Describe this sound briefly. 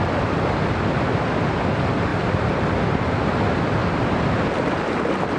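Mountain river running over a rocky bed: a steady rush of flowing water, its tone shifting slightly a few times.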